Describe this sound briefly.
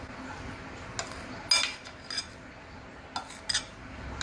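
Metal spoon stirring batter in a bowl, clinking against the bowl's side every so often.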